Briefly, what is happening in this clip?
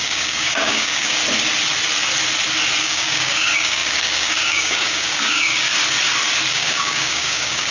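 Onion-and-spice masala sizzling in hot oil in a nonstick pan, stirred with a wooden spatula: a steady frying hiss.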